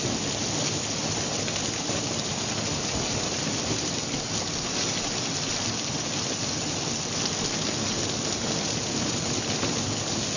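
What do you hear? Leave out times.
Hail and rain falling steadily on a concrete patio and the surface of a swimming pool: a dense, even hiss of countless small hits that never lets up.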